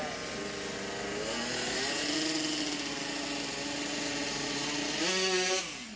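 Two-stroke drag-race motorcycle engine running at high revs, its pitch climbing and dropping back several times. About five and a half seconds in it rises sharply, then the sound falls away quickly with a falling pitch.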